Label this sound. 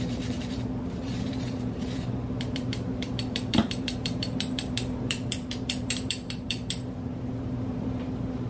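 strainer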